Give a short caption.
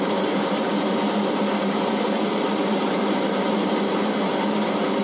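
Steady mechanical hum of a running motor or fan, unchanging in pitch and level.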